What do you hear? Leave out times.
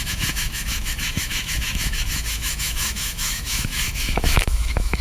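Stiff hand brush scrubbing moss and lichen off a boulder's rock face in quick back-and-forth strokes, clearing the holds for bouldering.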